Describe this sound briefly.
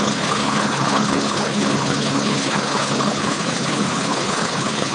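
Medevac helicopter running on the ground.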